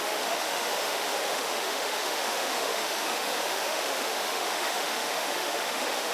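Steady rushing of river rapids running over rocks.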